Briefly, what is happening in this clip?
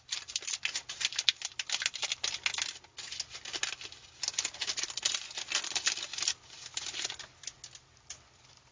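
Foil trading-card pack being torn open and crinkled in the hands.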